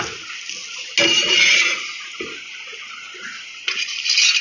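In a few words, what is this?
dishes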